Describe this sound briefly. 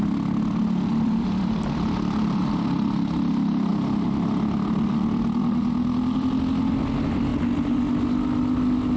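Briggs & Stratton LO206 single-cylinder four-stroke kart engine running at race speed, heard from on board the kart.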